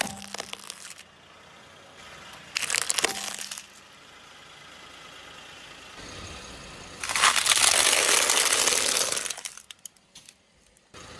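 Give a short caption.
A car tyre rolling over objects laid on paving stones and crushing them, over a steady engine-and-street hum: several short, loud cracking crunches.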